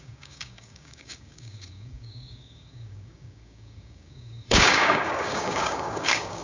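A single .45-70 rifle shot about four and a half seconds in: one loud report with a long echoing decay, followed by a sharp click about a second and a half later. A few faint clicks come before the shot.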